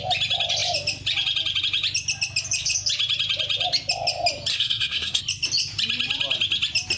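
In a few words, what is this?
shrike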